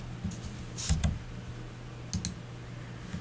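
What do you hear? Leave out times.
A few scattered clicks from computer keys and mouse buttons.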